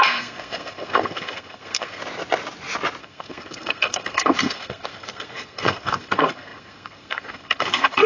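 Screwdriver prying apart the plastic housing of an LED emergency light: scattered sharp clicks, taps and scrapes of metal tool on plastic, in several short clusters, as small plastic pieces break off.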